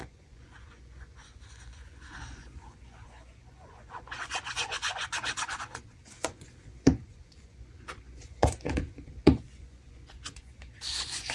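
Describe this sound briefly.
Paper being handled and rubbed while a small torn scrap is glued onto a journal page.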